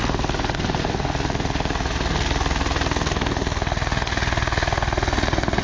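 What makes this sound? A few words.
helicopter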